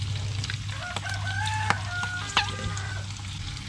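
A rooster crows once, a call lasting about two seconds, over the crackle and pops of breaded prawns frying in hot oil and a low steady hum.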